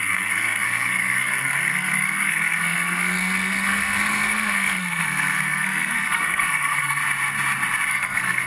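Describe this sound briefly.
Rover 1800cc four-cylinder engine of a Formula Sheane single-seater racing car heard from on board, pulling hard from low revs and climbing in pitch, with sudden drops in the note at each gear change a few times before climbing again.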